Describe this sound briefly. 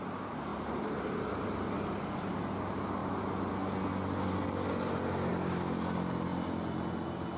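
Diesel engine of a loaded Mitsubishi Fuso Canter dump truck pulling hard up a slope.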